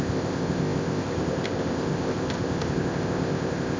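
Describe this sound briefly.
Jet airliner cabin noise in cruise, heard from inside the cabin: the engines and airflow making a steady, low, even drone with a constant hum running through it.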